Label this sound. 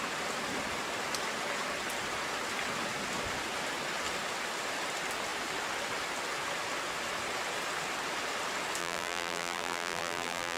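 rain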